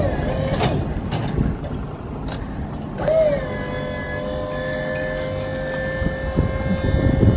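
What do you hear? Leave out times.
Skyjack SJIII-3226 electric scissor lift raising its platform.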